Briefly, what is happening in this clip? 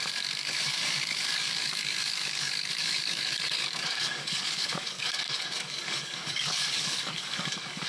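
Mountain bike's rear freehub ratcheting steadily as the bike coasts, over tyre and trail noise.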